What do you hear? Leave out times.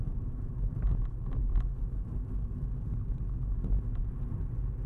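Car driving along a road, heard from inside the cabin: a steady rumble of engine and tyre noise.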